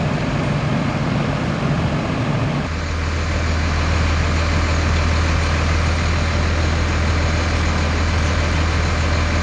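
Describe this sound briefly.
Fire engines' diesel engines running at a fire scene, a steady low drone with a broad noise over it, shifting abruptly a few times where the shots change.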